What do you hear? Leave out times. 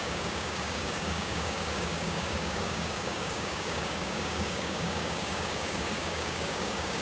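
Rushing stream water, steady throughout, with a machete chopping bamboo.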